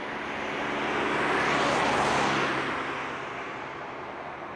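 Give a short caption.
Twin-engine jet airliner on final approach.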